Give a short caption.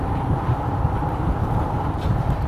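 Steady rumble of a moving vehicle, with a constant mid-pitched hum over it and no change in speed.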